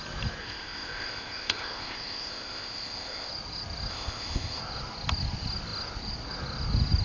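Insects chirping steadily in a fast, even, high-pitched pulsing trill, with a few sharp ticks. A low rumble builds over the last second or two.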